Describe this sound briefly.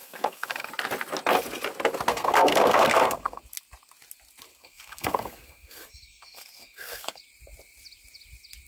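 Bamboo poles being handled and carried: scattered knocks and clacks.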